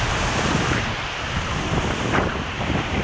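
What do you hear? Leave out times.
Ocean surf washing in over the shallows, with wind buffeting the microphone.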